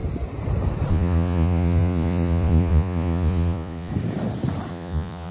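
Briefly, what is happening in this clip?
Ocean surf breaking and washing up a sandy beach, with wind buffeting the microphone.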